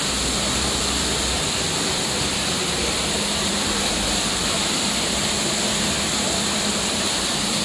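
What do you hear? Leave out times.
Man-made waterfall pouring into a lake: a steady rushing of falling water.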